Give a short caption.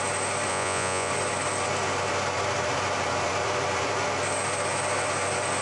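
Bridgeport milling machine running steadily as a small end mill cuts the baffle edge of a cast iron piston.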